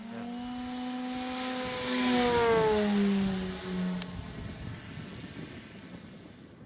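An electric-powered 35% Krill Extra 330SC RC aerobatic plane flies past, with its Turnigy RotoMax electric motor and 27x12 Mejzlik propeller whirring. The tone grows louder, peaks about two and a half seconds in and drops in pitch as the plane passes, then fades away.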